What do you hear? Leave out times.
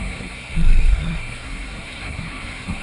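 Jet ski engine running steadily.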